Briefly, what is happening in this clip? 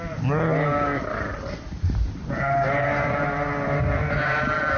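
A flock of sheep, ewes and lambs, bleating over and over at feeding time, many calls overlapping, each with a quavering, wavering pitch.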